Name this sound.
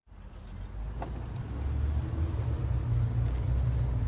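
traffic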